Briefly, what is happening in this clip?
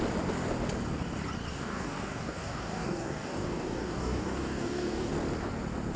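Onboard sound of a junior go-kart's small engine running hard.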